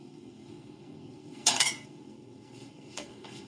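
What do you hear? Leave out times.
Metal cookware clanking: an aluminium pot lid and a metal spoon knocking against a cooking pot.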